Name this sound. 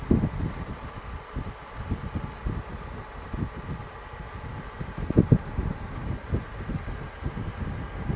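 motorcycle wind noise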